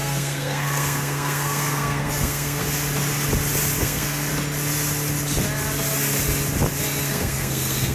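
Motorboat engine running at a steady speed with an even hum, under wind noise on the microphone and occasional low thumps.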